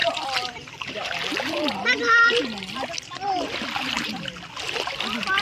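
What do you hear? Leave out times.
Bare feet wading and splashing through ankle-deep seawater.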